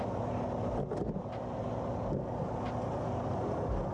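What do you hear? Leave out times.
Diesel engine of a semi-truck tractor idling steadily, with a few sharp knocks and clicks from climbing up into the cab.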